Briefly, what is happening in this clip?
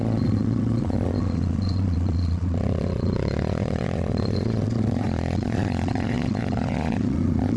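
Trail motorcycle engine running steadily while riding over rough ground, with frequent knocks, clatter and scraping throughout.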